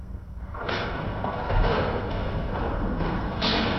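A child's fork knocking and scraping against a plate of scrambled eggs, slowed down: three soft knocks, each trailing off slowly.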